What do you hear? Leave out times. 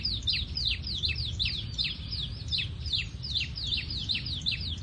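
White-breasted waterhens calling.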